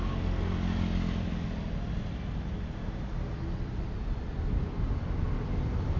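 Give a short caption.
Steady city traffic noise heard while riding a bicycle along the street, with cars and motorcycles passing and a constant low rumble of wind on the microphone.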